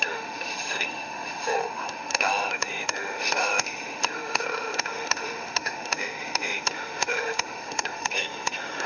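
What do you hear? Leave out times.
Playback of an earlier recording through a small handheld device's speaker: a quick, regular run of taps with a voice sounding along over them.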